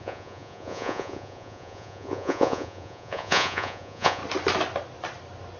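Paper bag rustling and scraping over a hard floor in short irregular bursts as a cat walks about inside it. The louder rustles come in the second half.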